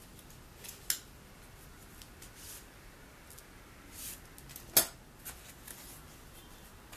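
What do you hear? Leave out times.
Thin polyethylene foam underlayment being handled and folded by hand: a dense, irregular crackling and rustling.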